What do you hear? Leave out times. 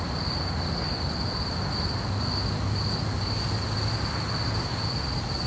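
Cricket trilling.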